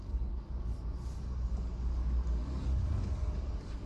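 Steady low rumble of a vehicle's engine and road noise, heard from inside the cabin while driving slowly in traffic.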